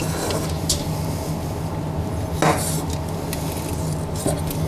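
Chef's knife slicing hard fat off a raw brisket on aluminium foil, quiet cutting over a low steady hum, with one sharp tap about two and a half seconds in.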